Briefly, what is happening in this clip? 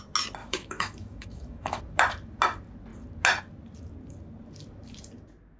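A metal spoon clinking and scraping against a stainless steel mixing bowl as a wet tuna and cucumber salad is stirred.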